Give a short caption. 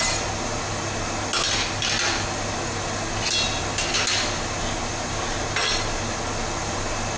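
Stainless steel clinking and clanking as a steel pot and the fittings of a still's open boiler are handled.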